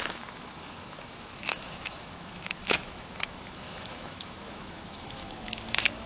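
Wet crunching and tearing as fingers rip the gills out of a freshly caught trout: a handful of short, sharp cracks, the loudest about two and a half seconds in.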